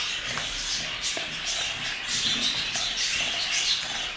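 A spoon stirring and scraping a crumbly budgie food mix in a plastic bowl, in short repeated rasping strokes, with budgerigars chirping in the background.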